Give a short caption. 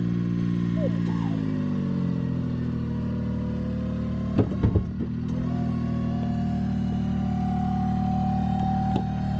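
Mini truck engine running steadily.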